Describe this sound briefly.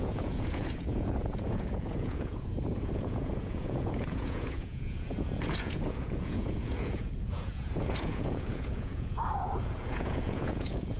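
Mountain bike rolling fast down a dirt flow trail, heard through a GoPro's microphone: steady wind rush on the microphone over tyre noise.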